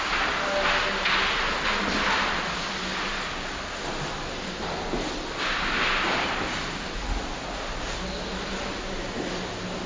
flur und treppenhaus der internationalen film schule (ifs), gang bis zur vierten etage, herunterfahrt mit dem aufzug, hierbei kleine handyeinstreuung, mittags
soundmap nrw/ sound in public spaces - in & outdoor nearfield recordings
ecke kamekestrasse, ifs, 18 June 2008, 20:40